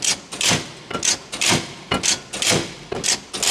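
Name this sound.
power shear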